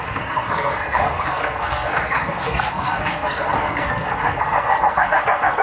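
Long freight train of open goods wagons running past at speed: a steady rumble and rush of steel wheels on rail. Near the end, as the brake van at the tail comes by, there is a fast rhythmic clatter of wheels over rail joints, about five beats a second.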